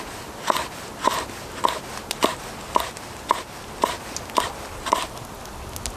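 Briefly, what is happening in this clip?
Kitchen knife chopping a red chilli on a thick wooden log-slice board.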